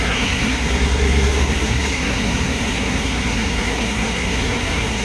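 Steady mechanical hum and hiss of outdoor background noise, with a low rumble that swells briefly about a second in. A faint short falling call sounds about half a second in.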